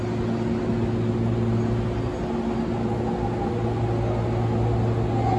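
Railway station platform ambience: a steady low electrical hum with a few held tones over a wash of background noise, the lowest tone fading briefly about halfway.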